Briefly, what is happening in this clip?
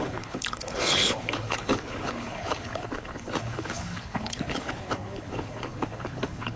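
Close-miked eating sounds: chewing and mouth noises from eating pork and rice.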